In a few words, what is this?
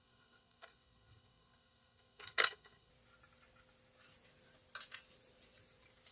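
wire handling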